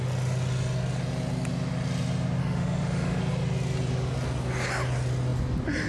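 A vehicle engine running steadily at low speed, its pitch holding even, heard from inside the vehicle.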